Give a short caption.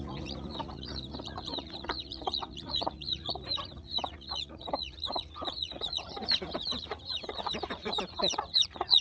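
A brood of domestic chicken chicks peeping constantly, a dense stream of short, high, falling chirps, with hens clucking and sharp pecking taps as the birds feed.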